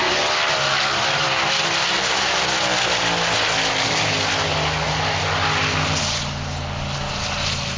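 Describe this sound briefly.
Outlaw 10.5 Ford Cortina drag car accelerating flat out down the strip.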